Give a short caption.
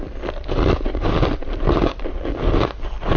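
Close crunching and chewing of frozen ice chunks coated in matcha powder, a dense run of crackling crunches as the ice is bitten and ground between the teeth.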